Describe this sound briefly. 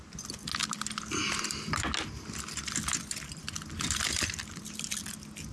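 Scattered sharp clicks and light rattling of fishing gear being handled, with a few louder clicks standing out, over a faint low steady background noise.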